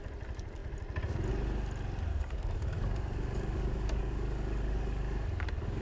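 A 125cc-class scooter's engine running at low revs, then opened up about a second in and running steadily as the scooter moves off and travels along the road.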